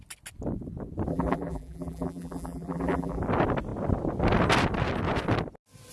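Muscovy ducks giving breathy, hissing calls close to the microphone, in irregular bursts that grow louder in the second half, with wind buffeting the microphone. The sound cuts off suddenly just before the end.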